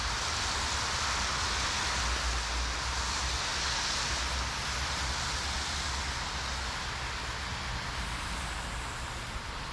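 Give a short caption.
Street traffic on a wet road.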